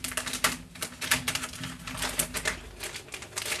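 Clear plastic bag crinkling and crackling in irregular clicks as it is handled and opened by its taped flap.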